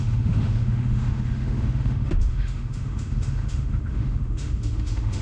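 Steady low engine rumble with one sharp knock about two seconds in and some light clatter.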